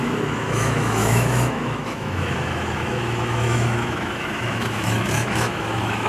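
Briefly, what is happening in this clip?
Mahindra diesel tractor engines running under load while one tractor tows the other by rope, with a steady rough scraping from the mud-caked rear tyre grinding over the ground.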